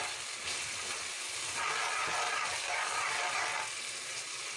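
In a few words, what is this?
frying pan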